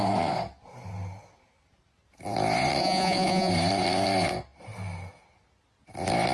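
Loud snoring: three long snores, the middle one longest, each followed by a shorter, softer breath.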